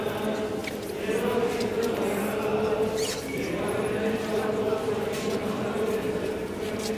Gyumri, Arménie - Divine Liturgy (Liturgy of the Faithful)
During the 3rd part of the orthodox celebration, the Liturgy of the Faithful. The church is absolutely completely full ! People are moving everywhere, entering, going out, lighting candles, discussing, phoning, singing, pushing me, and praying. The orthodox mass in Armenia is a strong experience !
9 September 2018, ~12:00